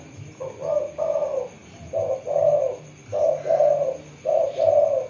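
Caged doves cooing: a steady run of short, rhythmic coo phrases, about one a second.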